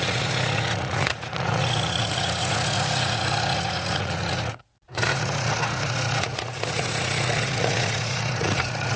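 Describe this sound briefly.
Scroll saw running and cutting thin walnut: a steady motor hum under the even rasp of the blade in the wood.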